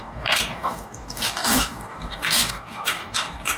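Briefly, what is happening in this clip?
Close-miked crunching and chewing of crispy battered fried chicken, the crust cracking in many sharp, irregular crunches.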